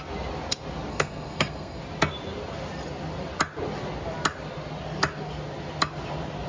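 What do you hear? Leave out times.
Heavy cleaver chopping through a country chicken's meat and bone onto a wooden chopping block.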